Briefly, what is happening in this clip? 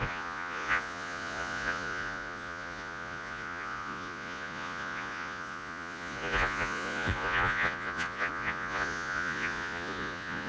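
Ride noise from a camera mounted on a moving bicycle in city traffic: a steady road and tyre hiss.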